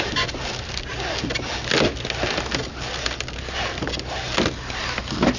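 Sharp cracks and crackles of a glaze of ice breaking as a frozen-shut tailgate is worked at. The loudest crack comes about two seconds in, with smaller ones around it and another sharp crack near the end.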